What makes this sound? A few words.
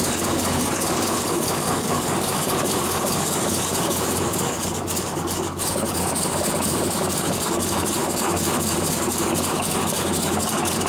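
car engine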